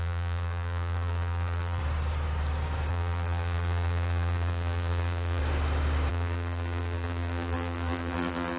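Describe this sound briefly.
Tractor engine running steadily, heard from inside the cab.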